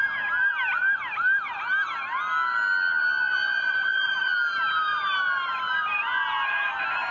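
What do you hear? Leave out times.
Sirens of many police cars and other emergency vehicles sounding at once, slow wails overlapping with fast yelps.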